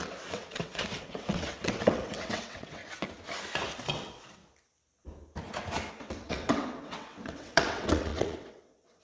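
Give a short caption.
A cardboard retail box being opened and unpacked by hand: cardboard flaps and inserts scraping and knocking, and plastic wrapping rustling.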